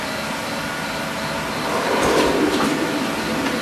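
Opening of a Dolby test trailer's soundtrack, a faint low swell building from about two seconds in, played through a home-theatre receiver's speakers in a small room.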